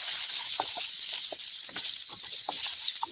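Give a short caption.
Chopped garlic sizzling in a little hot oil in a steel wok, with a wooden spatula stirring it and clicking and scraping against the pan.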